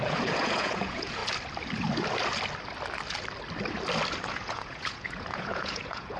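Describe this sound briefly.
Double-bladed kayak paddle splashing into and out of calm lake water, stroke after stroke, with dripping and sloshing.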